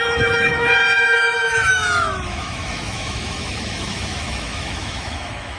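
Siemens Velaro high-speed train passing at speed, sounding a long multi-tone horn whose pitch drops sharply a little over one and a half seconds in as the train goes by. The rushing noise of the train then continues, slowly fading as it moves away.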